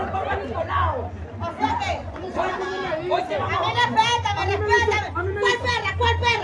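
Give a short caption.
Several people talking and calling out at once, their voices overlapping.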